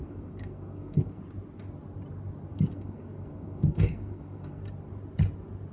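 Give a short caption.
Light clicks and knocks from hands handling a 1:200 scale model airliner: its parts tap together and it is set down on a carpeted floor.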